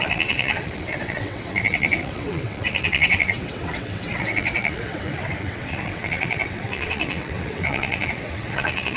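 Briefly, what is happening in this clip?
A chorus of frogs calling from a pond.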